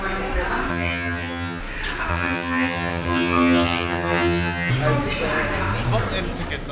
essen, main station, track 6
Am HBF Gleis 6. Der Klang von rollendem Gepäck. Die Rolltreppe die zum Gleis führt und eine Durchsage.
Sound of rolling luggage, the moving staircase leading up to track 6, - an announcement.
Projekt - Stadtklang//: Hörorte - topographic field recordings and social ambiences